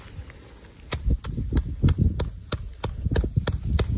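A gloved hand taps a shovel blade laid flat on top of an isolated snow column in an extended column test: a steady series of sharp taps, about three a second, starting about a second in. The taps load the column to test whether the buried layer of near-surface facets will fracture and the crack run across the column. Here it did, on the tenth tap.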